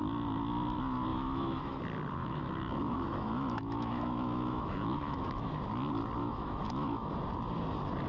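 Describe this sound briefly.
Motocross dirt bike engine being ridden hard, revving up and down over and over as the throttle is worked.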